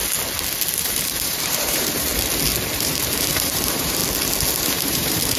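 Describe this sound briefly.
Omelette egg mixture frying in a pan.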